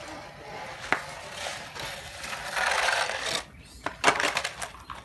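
Hard plastic toy trucks knocking and scraping on sandy ground, with a cluster of sharp clacks a little after four seconds as a toy excavator is put down among them.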